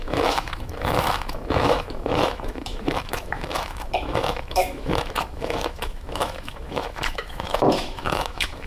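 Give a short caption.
Close-miked crunching and chewing of freshly deep-fried shrimp and pork wontons, the crisp fried wrappers crackling with each bite.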